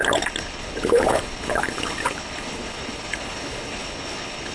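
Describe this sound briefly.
Water sloshing and bubbling around a camera held just below the sea surface, heard through the water.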